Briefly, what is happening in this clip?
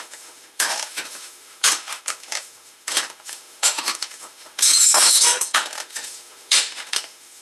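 Restored TANG 300 tin snips cutting thin sheet metal: a quick, irregular series of sharp metallic snips and clicks, with a few louder, longer crunching bursts.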